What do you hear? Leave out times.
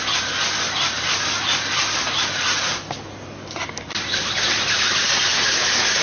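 Radio-controlled pteranodon ornithopter (Pteranodon64LC) flapping its film-covered wings.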